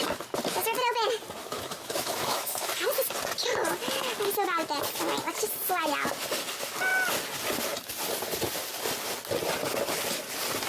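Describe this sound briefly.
Cardboard mailing box being torn open by hand: loud ripping and crackling of cardboard and packing tape, with short pitched squeals now and then.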